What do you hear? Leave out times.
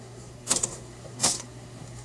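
A few sharp clicks and clacks over a steady low hum.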